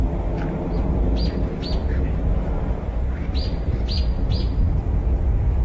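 Birds chirping: short high calls in two clusters, a few about a second in and three more a couple of seconds later, over a steady low rumble.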